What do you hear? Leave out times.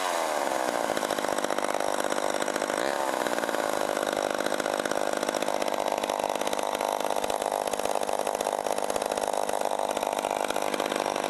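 Poulan 361 bow-bar chainsaw's 59cc two-stroke engine running.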